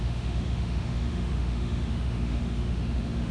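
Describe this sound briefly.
Small single-engine propeller plane's engine and propeller droning steadily inside the cabin in level flight.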